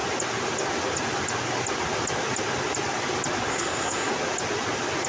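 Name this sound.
bird chicks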